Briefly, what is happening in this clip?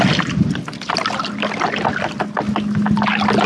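Stand-up paddleboard paddle strokes.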